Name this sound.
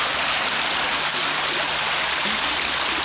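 stream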